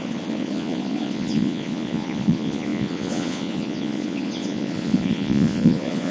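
Outdoor ambience: faint bird chirps over a steady low background hum, with a few soft knocks, the sharpest about two seconds in.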